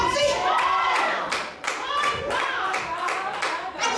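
Congregation clapping hands in scattered, irregular claps while women's voices call out in praise.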